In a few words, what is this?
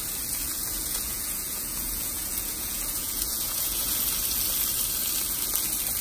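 frying food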